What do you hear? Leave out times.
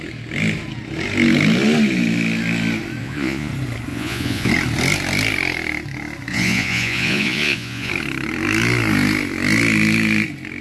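Sport ATV engine revving up and down over and over as the quad is throttled through tight turns around a tire on dirt.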